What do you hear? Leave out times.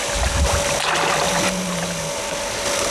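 Water splashing in several bursts as a hooked wels catfish thrashes at the surface beside a boat.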